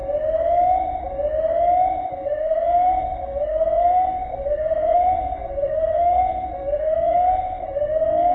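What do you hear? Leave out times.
Emergency alarm siren whooping.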